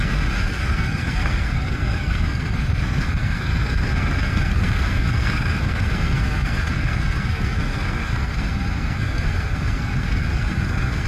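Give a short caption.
Honda NC700X's parallel-twin engine running steadily while riding at road speed, mixed with heavy wind rumble on the microphone.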